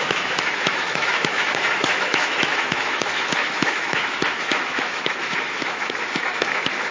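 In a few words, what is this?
applause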